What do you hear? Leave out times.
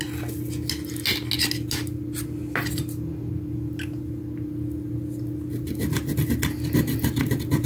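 Cassava being grated on a small metal box grater, in runs of quick rasping strokes.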